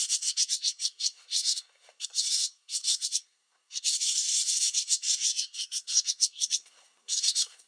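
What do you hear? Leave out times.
Barn swallow fledglings begging for food: rapid, raspy, high-pitched chattering in repeated bursts with short pauses.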